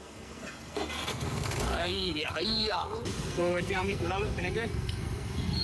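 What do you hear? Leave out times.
A Honda motorcycle's engine starting and the bike moving off.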